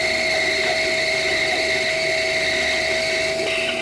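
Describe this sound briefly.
Small benchtop bandsaw running with its blade cutting through a laminated hardwood blank, a steady whine over the sawing noise.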